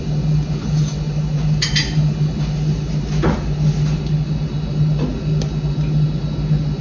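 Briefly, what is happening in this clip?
A steady low hum under a few faint, scattered clicks and taps as a small paring knife slits open dried vanilla bean pods.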